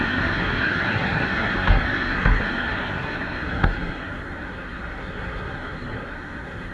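Steady rushing riding noise from a motorcycle in motion, wind and road, with a few brief knocks around the middle; it gets quieter about four and a half seconds in.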